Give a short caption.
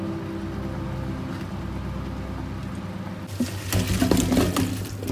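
Hot water and boiled chicken wings poured from a pot into a stainless steel mesh colander in a sink.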